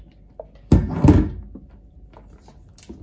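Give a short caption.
Handling noise from a coil of coax cable wound on a plastic bottle: irregular rustling, rubbing and light clicks as the cable is shifted and worked.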